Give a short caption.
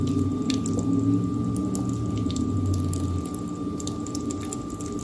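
Soft wet squishing and scattered small clicks from clumps of cooked potato pasta.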